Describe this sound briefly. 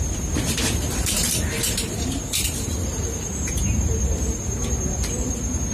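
Mostly quiet, with a few faint clicks and crackles from ball bearings being handled and cut out of their plastic packaging with a utility knife.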